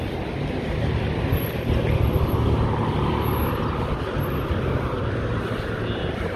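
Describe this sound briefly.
City street traffic noise beside a multi-lane road.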